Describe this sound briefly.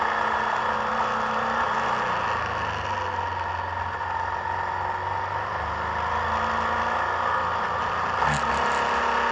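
Motorcycle engine running under way, with wind noise over the camera.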